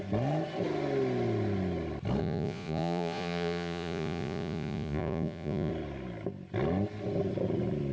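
BMW 135i's N55 turbocharged inline-six revved in a series of short throttle blips, each climbing quickly and falling back to idle, heard at the twin exhaust tips.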